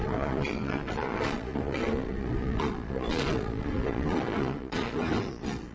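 Kobelco crawler excavator's diesel engine running steadily while its steel tracks clank on the self-loader truck's steel deck and ramp, sharp knocks coming irregularly about twice a second.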